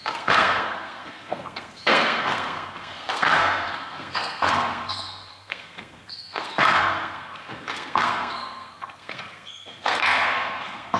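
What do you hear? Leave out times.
Squash ball being struck back and forth in a rally on a glass court.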